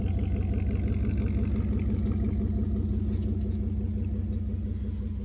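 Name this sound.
car engine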